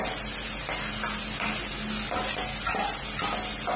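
Chopped tomato and spice masala sizzling in hot oil in a steel kadai: a steady frying hiss with irregular sharp clicks about every half second.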